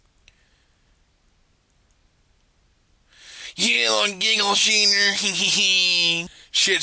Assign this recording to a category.
Sound effects > Human sounds and actions